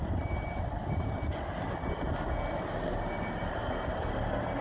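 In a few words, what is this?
reversing alarm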